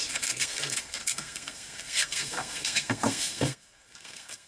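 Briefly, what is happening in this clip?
Scissors snipping through a sheet of sandpaper, a quick run of clicks and scratchy cuts with handling rustle.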